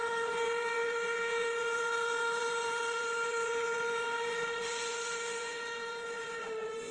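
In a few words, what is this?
steam whistle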